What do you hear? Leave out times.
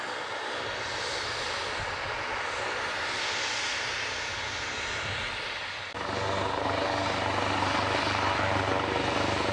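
Leonardo AW139 helicopter's twin PT6C turboshaft engines running on the ground with the rotors turning, a steady turbine whine and rush.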